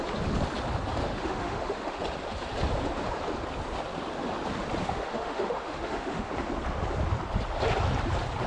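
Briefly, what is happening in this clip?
Sea waves washing and breaking against shoreline rocks.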